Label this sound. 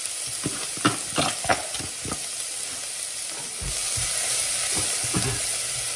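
frying onion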